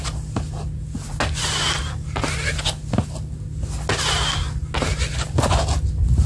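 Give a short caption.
A person doing burpees on concrete: hands and trainers slap and scuff on the ground with each squat-thrust and jump landing.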